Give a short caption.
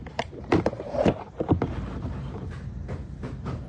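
Handling noise from the recording phone.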